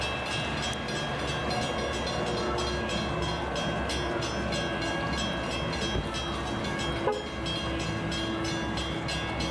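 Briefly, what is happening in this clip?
Metra commuter train running.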